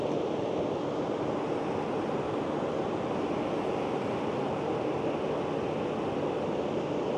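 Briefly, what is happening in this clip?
Electric radiator cooling fan off a Dodge Hellcat Redeye, run from a PWM signal generator at 100 Hz, spinning and pushing a steady rush of air with a faint hum.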